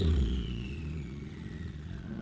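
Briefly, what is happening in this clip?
Several high-performance car engines, one after another.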